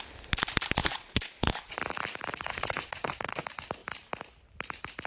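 Bubble-wrapped ground firework going off, its sparks venting out through one hole in the wrap: rapid crackling pops over a hissing spray, coming in uneven spurts with a fresh run of pops near the end.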